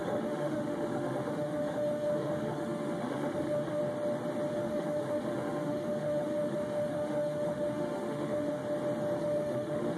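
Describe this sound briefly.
Steady in-flight cabin noise of an Embraer Phenom 100 light jet: a rush of airflow and its twin turbofan engines, with one steady tone above the rush.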